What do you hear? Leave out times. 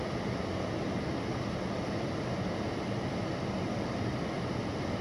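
Steady rush of a parked car's air conditioning blowing inside the cabin.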